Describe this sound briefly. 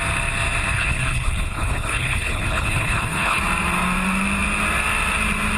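Kawasaki ZX-10R's inline-four engine running at track speed, its pitch rising and falling with the throttle, under heavy wind rush on the fairing-mounted mic.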